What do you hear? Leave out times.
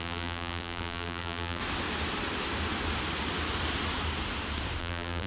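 Steady rushing of a woodland stream, an even wash of water noise with a low rumble beneath it.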